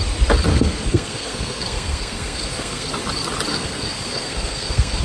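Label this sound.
insect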